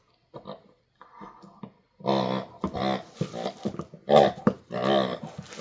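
A Honking Hog dog toy's grunter sounding a string of pig-like honking grunts as a Doberman puppy chews and squeezes it. The grunts are faint at first and come louder and closer together from about two seconds in.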